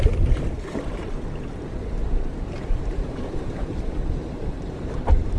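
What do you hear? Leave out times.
Sea waves washing against breakwater boulders.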